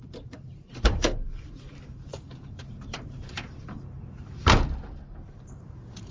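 Honda Civic door being handled: a double clunk about half a second in, then a louder door shutting about four and a half seconds in, with small clicks and steps between.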